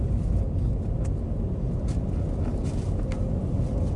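Pickup truck driving on a snow-covered road, heard from inside the cab as a steady low rumble of engine and tyre noise, with a few faint clicks.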